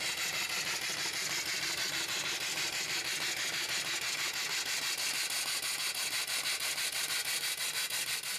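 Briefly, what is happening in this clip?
Single-cylinder steam engine with a 3-inch bore and 4-inch stroke running under steam, its exhaust chuffing in a rapid, even beat over a steady hiss.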